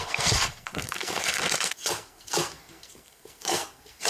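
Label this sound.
knife chopping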